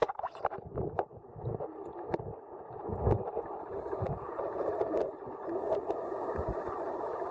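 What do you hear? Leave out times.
Muffled underwater sound picked up by a submerged camera: a steady rushing noise of water.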